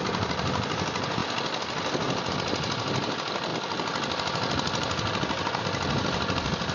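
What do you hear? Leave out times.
Rice transplanter's small engine running steadily with a rapid clatter as it works through a flooded paddy.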